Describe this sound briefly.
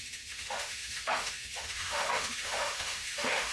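Rice frying in melted butter in a pan, a steady sizzle.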